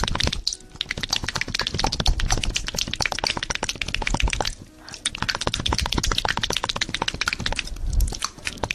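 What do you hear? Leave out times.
Close-miked ASMR trigger sounds.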